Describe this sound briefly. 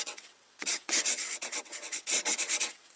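Chalk drawing on a rough surface.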